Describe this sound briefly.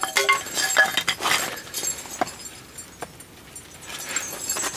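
Knife being batoned through firewood.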